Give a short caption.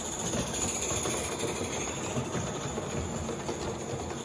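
Accucraft Dolgoch live-steam model locomotive running along its track: a steady steam hiss with scattered light clicks of the wheels on the rails.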